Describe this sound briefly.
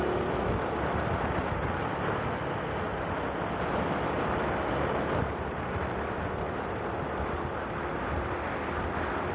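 Riding a motor scooter.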